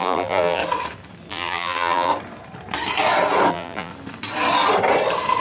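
A spoon scraping and stirring around a pan of melting jaggery, in repeated strokes about every second and a half.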